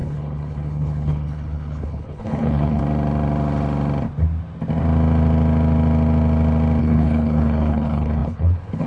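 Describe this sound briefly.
Heavy diesel truck engine pulling steadily, heard from inside the cab, its note dropping off sharply several times and picking up again.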